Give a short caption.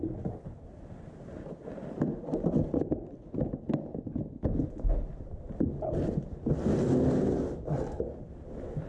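Cat litter being scooped and sifted in a litter box: gritty scraping and rustling, with sleeve fabric rubbing against the body-worn camera's microphone.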